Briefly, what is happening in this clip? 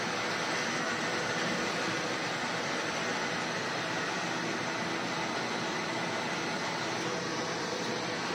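Automatic cardboard V-cutting grooving machine running, cutting V-grooves in rigid-box boards as they feed through, heard as a dense, steady machine noise.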